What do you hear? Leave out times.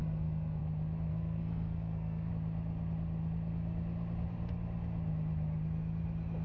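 Turbocharged VW VR6 engine heard from inside the cabin, running steadily as the car moves slowly.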